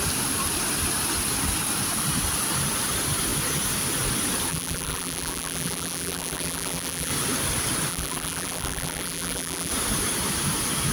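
Mountain stream rushing over boulders in small cascades: a steady, even rush of white water.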